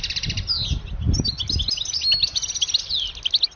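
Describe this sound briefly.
European goldfinch singing: rapid, tinkling twitters and trills in phrases, with brief pauses between them.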